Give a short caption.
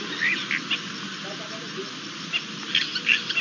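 Wild birds calling over a steady hiss.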